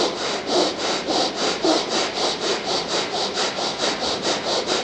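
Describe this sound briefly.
Rapid, rhythmic, forceful breathing in and out through the nose.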